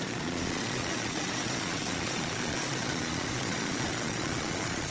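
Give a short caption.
Boeing Stearman biplane's radial engine running steadily in flight, heard from the open cockpit under a rush of wind and propeller blast.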